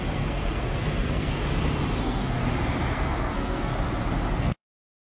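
Steady road-traffic noise that cuts off suddenly near the end.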